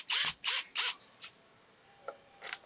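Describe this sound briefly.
Sharp clicks and knocks of PVC pipe and fittings being handled and fitted together.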